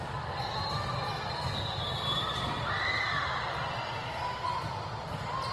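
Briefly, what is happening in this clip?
Echoing din of a busy multi-court volleyball hall: a steady hum of players' and spectators' voices with scattered thuds of balls being hit and bounced.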